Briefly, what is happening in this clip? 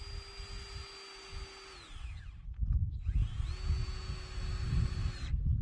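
DeWalt 20V cordless drill driving screws into a wooden 4x4 post.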